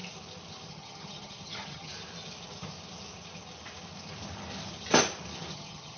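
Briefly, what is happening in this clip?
Kitchen sounds: a steady watery hiss with about a dozen sharp clinks of cookware scattered through it.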